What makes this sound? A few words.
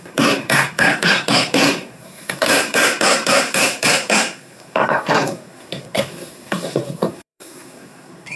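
hammer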